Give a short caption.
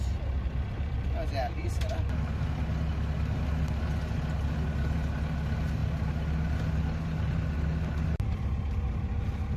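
Cab interior of a truck-based motorhome driving on a gravel road.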